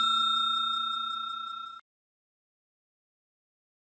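The ringing tail of a bell-like notification ding, several bright pitches fading steadily and cut off suddenly about two seconds in.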